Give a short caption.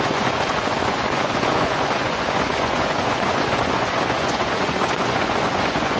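Steady rain on a palm-leaf thatched roof and the foliage around it: an even, unbroken patter with no thunder.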